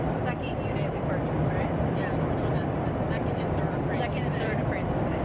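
Steady drone of a passenger jet's cabin, a dense low noise running evenly throughout, with faint indistinct voices over it.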